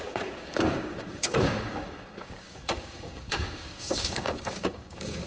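Knocks and bangs of someone climbing up into a Mercedes-Benz truck cab: two sharp bangs about a half and one and a half seconds in, then lighter knocks and bumps.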